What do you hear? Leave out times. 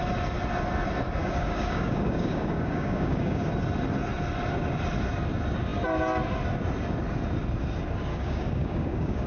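Diesel freight train running across a viaduct with a steady low rumble.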